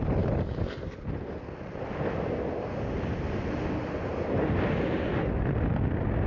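Wind rushing over a skydiver's camera microphone under an open parachute: a steady noise of air that eases off briefly about one and a half seconds in and grows stronger again about four and a half seconds in.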